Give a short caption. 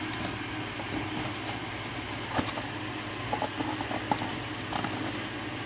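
Motorized display turntable running with a steady low hum, with irregular light clicks scattered through it.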